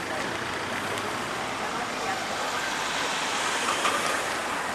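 Steady outdoor road-traffic noise, a constant hiss that swells slightly about three and a half seconds in.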